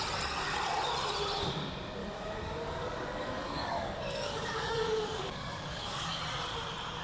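Electric go-karts driving past: the motors' whine glides up and down in pitch as the karts speed up and slow through the corner, several whining tones overlapping.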